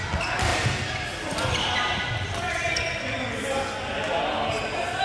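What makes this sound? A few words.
badminton racket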